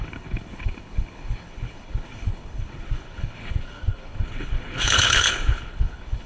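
Airsoft rifle firing one short rapid burst of about half a second, about five seconds in. Behind it, a steady run of low thumps, about three or four a second.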